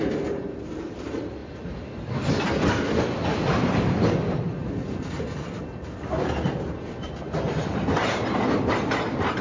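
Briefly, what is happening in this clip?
Tank cars of a CN freight train rolling past at close range: steady wheel-on-rail noise.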